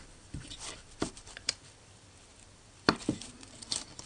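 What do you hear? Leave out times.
Close handling noises from fitting a rubber cord sleeve into an opened power drill's handle: rubbing and scraping of rubber and metal, with scattered sharp clicks and knocks of small parts and tools on the bench.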